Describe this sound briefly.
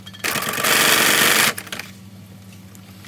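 Electric domestic sewing machine stitching across a bag's gusset in short runs, stopping and starting: a brief run.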